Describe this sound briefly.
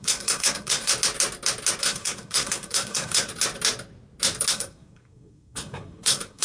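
Smith Corona Classic 12 manual typewriter being typed on.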